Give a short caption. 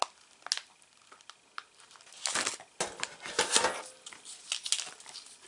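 Plastic dog-treat pouch and other packaging crinkling and rustling in the hands as they are handled and lifted out of a cardboard box, in irregular bursts.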